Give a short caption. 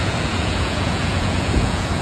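Car driving.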